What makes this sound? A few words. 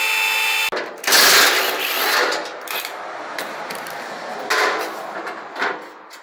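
cordless driver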